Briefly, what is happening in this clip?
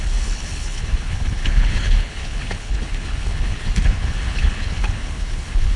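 Wind rumbling on the camera microphone aboard a small boat at sea.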